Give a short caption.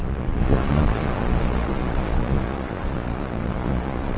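Wind buffeting the microphone over open water, with waves lapping around a small fishing boat.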